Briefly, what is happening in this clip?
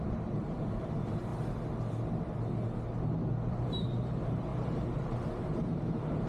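Volvo B11R coach's 11-litre six-cylinder diesel and tyre noise heard from inside the cabin while cruising: a steady low drone.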